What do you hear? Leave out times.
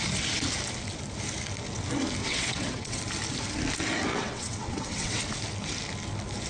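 Knife chopping a bunch of fresh coriander on a cutting board.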